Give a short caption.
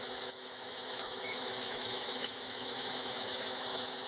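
Ground beef sizzling steadily in olive oil in a hot frying pan, with a few light taps of a plastic spoon against the pan as the meat is broken up, over a steady hum.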